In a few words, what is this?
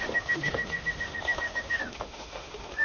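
whistle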